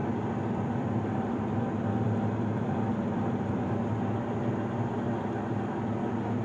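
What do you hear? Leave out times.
Basement furnace running with a steady, noisy drone and a low hum that holds at an even level.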